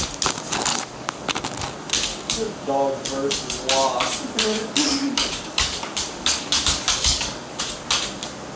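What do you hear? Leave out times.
A dog's claws clicking and scratching rapidly and irregularly on a wooden surface as it paws at it.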